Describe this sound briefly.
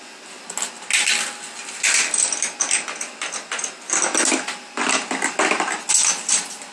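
Scattered knocks, taps and clatter of a homemade chain-reaction contraption running: a small ball dropping and rolling through cardboard ramps and tubes, and dominoes toppling one against the next, in irregular bursts of a few hits each.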